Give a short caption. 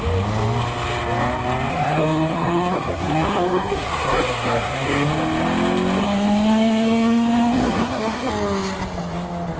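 Rally car engine revving hard, its pitch climbing and falling again and again as the car is driven flat out around a loose gravel stage.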